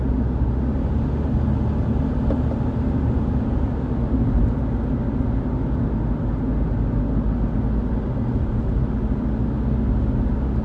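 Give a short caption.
Car driving, heard from inside the cabin: a steady low engine and road rumble.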